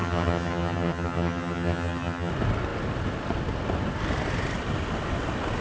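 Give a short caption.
Steady wind and road rumble from riding a bike along a paved road, even throughout.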